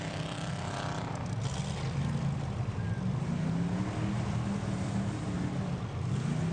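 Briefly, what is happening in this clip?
Lifted Dodge Durango on large mud tires running hard through a mud pit.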